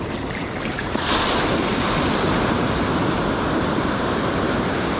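Ocean surf washing up the beach, swelling about a second in as a wave breaks and its whitewater rushes in, then staying loud and steady.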